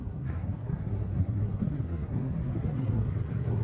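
Wind buffeting an outdoor microphone: a steady low rumble with a faint hiss above it.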